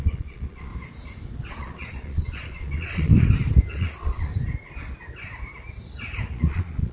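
Birds calling in many short, repeated calls, irregular and overlapping, with intermittent low rumbling underneath.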